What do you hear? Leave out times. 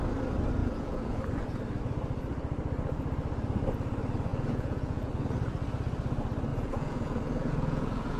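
GS adventure motorcycle's engine running steadily under way, with road and wind noise, as it rides from a smooth concrete bridge deck onto a rough gravel and dirt road.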